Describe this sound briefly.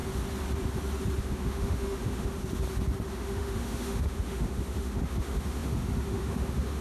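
Harbour ferry's engines running with a steady drone and a constant hum, with wind buffeting the microphone.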